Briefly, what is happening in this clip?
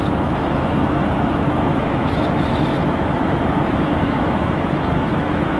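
Steady outdoor rumble and hiss of harbour ambience, with no single event standing out.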